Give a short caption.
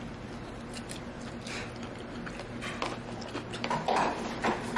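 Light clicks of a plastic fork against a food container.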